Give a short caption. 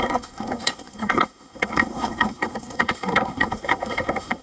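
Close handling sounds of restoration work on a carved wooden piece: small scrapes, taps and rustles of hands, cloth and a spatula working wood filler into the carving.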